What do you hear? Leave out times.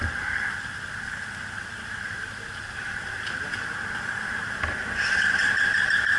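A stalled ATV, drowned in creek water, being turned over.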